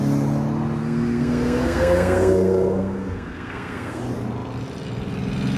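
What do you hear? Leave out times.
Modified tuner cars pulling away one after another, each engine revving up and dropping back as it passes.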